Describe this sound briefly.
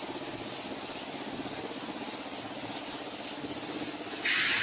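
Frying and cooling conveyor line for fried beans running: a steady machine hum with a held low tone and a light clatter of many small clicks.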